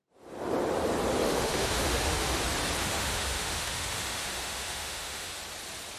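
A sudden rush of wind sweeping over a wheat field, starting about half a second in: a loud, even hiss with a deep low rumble beneath it that slowly dies away.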